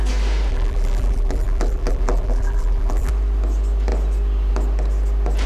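Handwriting on a green writing board: irregular short strokes and taps of the writing tip as words are written, over a steady low hum.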